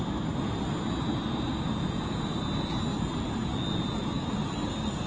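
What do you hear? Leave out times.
London Northwestern Railway electric multiple unit moving slowly alongside the platform: a steady rumbling hum from its motors and wheels on the rails, with a faint high whine.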